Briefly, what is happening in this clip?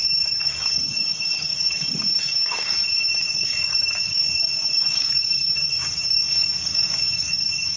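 Cicadas droning steadily in a loud, high-pitched whine, with a few brief faint rustles or squeaks over it.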